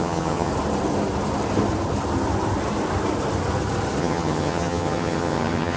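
Brush-type ginger washing machine running: rotating brush rollers churn and scrub ginger roots under water spray, giving a steady, even rumble with a low motor hum beneath it.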